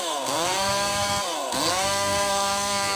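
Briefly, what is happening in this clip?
Bosco 5880 two-stroke chainsaw with a 24-inch bar ripping lengthwise along a sengon log.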